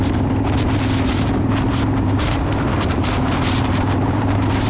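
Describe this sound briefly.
Harley-Davidson Dyna Low Rider's V-twin running at a steady highway cruise, its engine note holding even, under heavy wind buffeting on the microphone.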